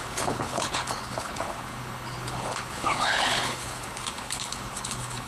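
Light metallic clicks and clinks from a motorcycle clutch basket and plates being handled by a gloved hand, with a short scraping rustle in the middle.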